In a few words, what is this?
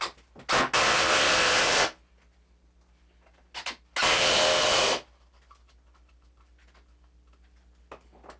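power drill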